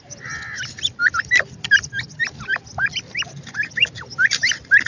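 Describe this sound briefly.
Young grey francolins chirping continuously with short, quick contact calls, many of them falling in pitch, while feeding. Frequent sharp clicks run through the calls.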